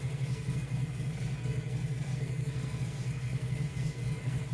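Car engine idling at operating temperature, heard close up from underneath the car beside the exhaust pipe; a steady, low running sound.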